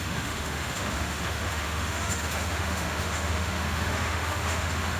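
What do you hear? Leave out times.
Steady rain falling, with faint high chirps of hummingbirds now and then.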